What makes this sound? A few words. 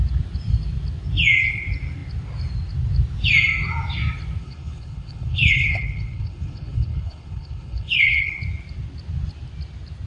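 bird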